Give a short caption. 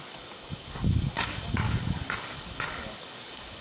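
Paintball markers firing.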